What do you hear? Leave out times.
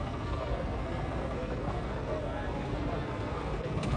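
Swaraj 855 FE tractor's three-cylinder diesel idling steadily under the chatter of a large crowd of men.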